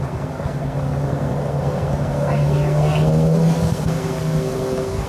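A motor hums steadily, rising in pitch about three seconds in and then settling again, with a child's voice heard briefly over it.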